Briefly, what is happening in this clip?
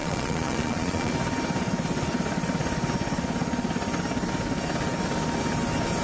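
Steady roar of aircraft engines and rushing air in flight, as heard aboard an MC-130J Commando II turboprop tanker, with a steady high-pitched whine over it. The sound holds even with no change.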